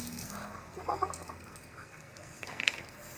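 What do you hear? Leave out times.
Plastic candy wrappers crinkling and rustling as gummy candies are unwrapped by hand, in scattered irregular clicks and crackles over a steady low hum.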